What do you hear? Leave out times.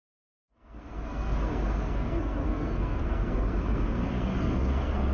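Silence.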